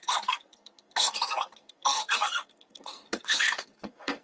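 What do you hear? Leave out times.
A young woman's stifled, breathy giggling in short fits and gasps, broken by brief pauses.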